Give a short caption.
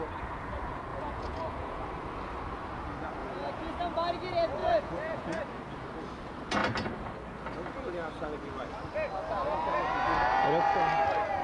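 Distant shouting voices of players across an outdoor football pitch over a steady background hum.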